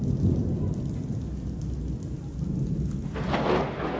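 Steady heavy rain with a continuous low thunder rumble. Near the end comes a louder burst, followed by a sharp crack.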